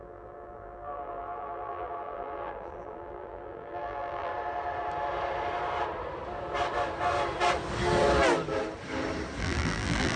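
An approaching Amtrak train's air horn is sounded at length in a hornshow, its chord swelling in steps and then dropping in pitch as the locomotive passes, about eight seconds in. The horn gives way to the loud rush and clatter of the train going by.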